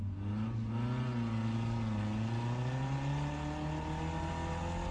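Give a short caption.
Small pickup truck's engine under hard acceleration.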